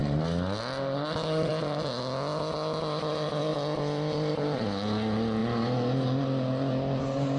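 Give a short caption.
Opel Corsa rally car's engine pulling hard as it passes and drives off along the stage.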